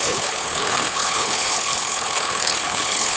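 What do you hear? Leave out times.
Steady whirring noise of a small motor running without a break.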